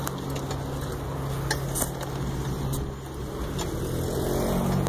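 A motor vehicle engine running steadily nearby, its pitch shifting and rising a little near the end, with scattered light knocks and rumble from a phone being carried on a moving bike.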